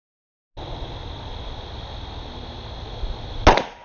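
A single 9mm pistol shot from a Glock 19 about three seconds in, sharp and loud, firing a handloaded 125-grain polymer-coated bullet. Before it, faint outdoor background with a steady high-pitched tone comes in after a second of silence.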